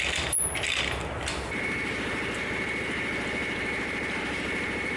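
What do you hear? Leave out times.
Metallic clicking and clinking as a ratchet wrench turns the threaded rod of an internal coil-spring compressor, tightening down on a front coil spring.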